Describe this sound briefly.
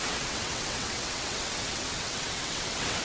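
Loud, steady static hiss filling the recording, strongest in the upper range, with no other sound standing out above it.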